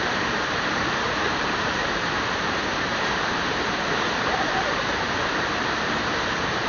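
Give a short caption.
A river rushing steadily, a continuous even hiss of flowing water.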